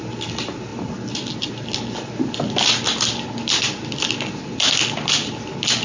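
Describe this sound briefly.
Ragdoll kittens scampering, wrestling and pouncing on a carpet close to the microphone: irregular scuffles, rustles and soft thumps of paws and bodies, some in quick clusters.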